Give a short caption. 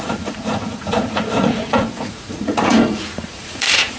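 A screwdriver and small metal screws being handled on a workbench while the top-case screws of a CD changer are taken out: a string of sharp clicks and taps at irregular intervals.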